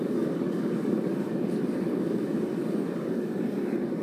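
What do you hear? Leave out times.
Two-burner gas forge running, a steady, even rushing noise that does not change, while it heats a steel blade toward critical temperature for hardening.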